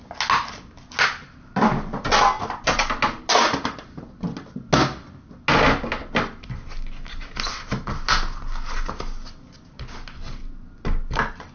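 Trading-card boxes, packs and metal card tins being handled on a glass counter: a string of sharp knocks and taps, with rustling and tearing of card packaging between them.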